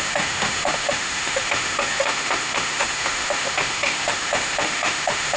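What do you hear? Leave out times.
Wooden pestle pounding chilies and shrimp paste for sambal terasi in a bamboo-tube mortar.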